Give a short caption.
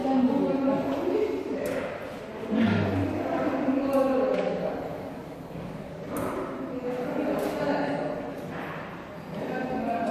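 People talking close by; the voices are the main sound, with nothing else standing out.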